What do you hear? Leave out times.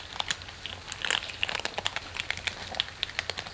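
Several cats eating dry kibble: a dense, irregular crackle of many small crunches and clicks.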